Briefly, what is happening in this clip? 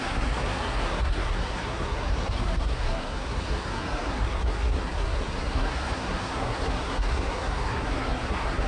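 Steady rush of ocean surf on a beach, with wind buffeting the microphone in uneven low gusts.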